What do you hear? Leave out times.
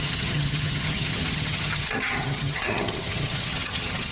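Sliced beef kielbasa, bell peppers and onions sizzling on a hot Blackstone steel flat-top griddle while a metal spatula tosses them and scrapes across the griddle surface. The sizzle hisses steadily.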